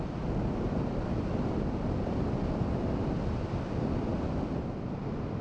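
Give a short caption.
Steady wind rush over a helmet-mounted microphone at road speed on a motorcycle, with the 2013 Honda CB500X's parallel-twin engine and tyre noise running underneath.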